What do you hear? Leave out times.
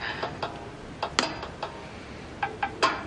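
Plastic water bottle crackling and clicking as it is handled and drunk from: a string of irregular light clicks and crinkles.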